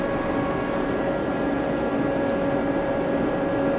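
Steady hum of cooling fans and electrics with a faint constant tone, and two faint ticks near the middle.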